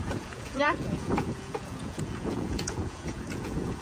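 Wind rumbling on the microphone under faint voices, with a short spoken "yeah" about a second in.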